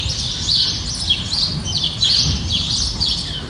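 Small birds chirping, many short high calls that fall in pitch, overlapping one after another, over a low rumble.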